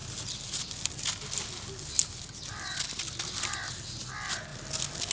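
Dry, dusty earth clods crunched and crumbled by hand over a wire sieve: a steady run of small sharp crunches and crackles, with dust trickling down. Partway through, an animal calls three times in the background, less than a second apart.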